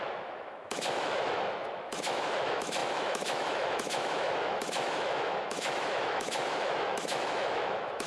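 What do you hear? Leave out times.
A few light knocks and clicks as the rifle is set on the roll cage.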